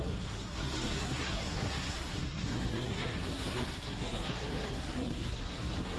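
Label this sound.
wind noise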